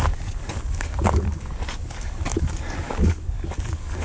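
Footsteps on a rocky, gravelly trail: a run of short, uneven scuffs and knocks, over a steady low rumble.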